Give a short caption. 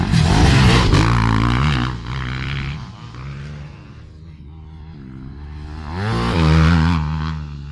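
Off-road racing motorcycles revving hard as they pass close by on a dirt track.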